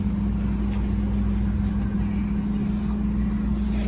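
A steady low hum with a low rumble beneath it, unchanging throughout.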